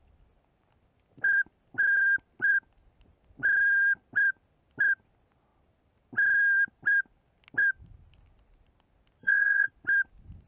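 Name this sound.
duck call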